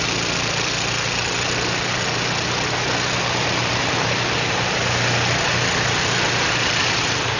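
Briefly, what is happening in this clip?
Gas snowblower's small engine running steadily under load, with the hiss of snow being thrown from the chute.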